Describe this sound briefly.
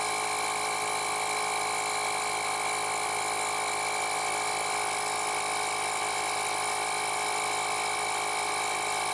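Milwaukee M12 cordless tire inflator's compressor running steadily, pumping a tire up from about 21 toward a 35 PSI target. A steady mechanical hum with a high whine.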